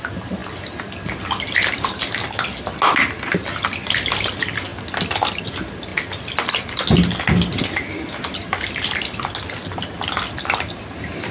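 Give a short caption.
Hands rinsing water over a face: faint, irregular splashes and drips of water.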